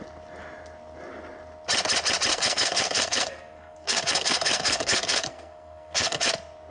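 Lancer Tactical M4 Evo electric airsoft rifle firing three full-auto bursts of rapid clicks: two of about a second and a half each, then a short burst near the end.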